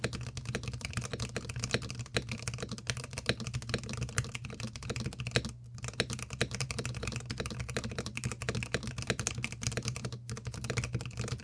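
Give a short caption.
Continuous fast typing on a Keychron Q1 CNC-aluminium mechanical keyboard with its gasket mount feature taken out, a dense run of keystrokes with a few brief pauses.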